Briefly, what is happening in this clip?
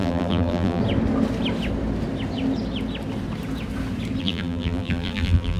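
A flock of chickens clucking while they feed, with many short clicking taps as they peck.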